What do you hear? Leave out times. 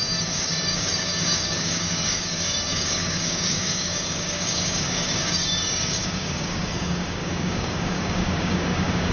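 High-speed dental handpiece running with a high-pitched whine while its straight fissure bur cuts a cavity into a typodont molar.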